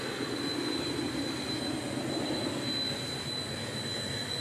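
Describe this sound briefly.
Doublestack intermodal container cars of a freight train rolling past with a steady rumble and clatter.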